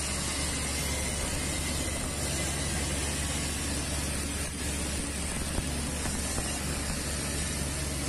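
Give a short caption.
Steady hissing noise over a low hum from GMAW (MIG) arc welding on a steel pipe-to-flange joint, mixed with the general noise of the fabrication shop.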